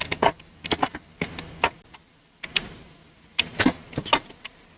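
Scattered light clicks and taps, about a dozen short ones spread over five seconds and none of them loud, from hands or a camera moving over the opened microwave.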